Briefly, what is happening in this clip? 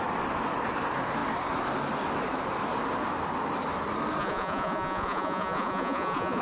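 Steady vehicle and traffic noise, an even rumble with no single event standing out.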